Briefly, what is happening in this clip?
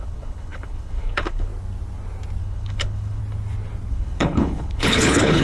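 Scattered light clicks of driver bits being handled in a plastic bit case and a bit being fitted into a cordless impact driver.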